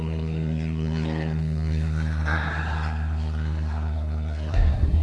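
A steady engine drone holding one pitch, which becomes louder and rougher about four and a half seconds in.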